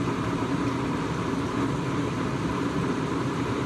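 Steady background noise with a low, even hum.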